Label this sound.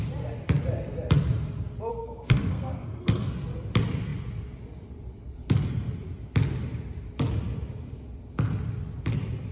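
basketball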